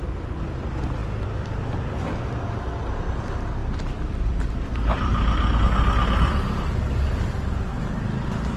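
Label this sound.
motor vehicle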